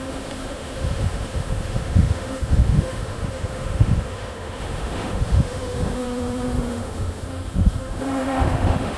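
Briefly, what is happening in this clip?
Yellow jackets buzzing around the camera at a smoked ground nest: several overlapping steady hums of different pitch that swell and fade as the wasps pass.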